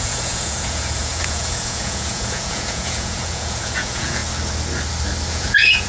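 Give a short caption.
Puppies giving sharp, high-pitched yaps during rough play.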